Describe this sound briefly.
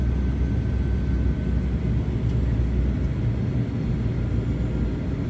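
Cabin noise inside a Boeing 737-900 on approach: a steady, low rumble of the CFM56 engines and airflow past the fuselage.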